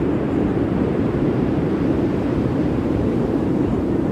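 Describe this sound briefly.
Steady rushing noise of ocean surf, a low, even sound with no distinct events.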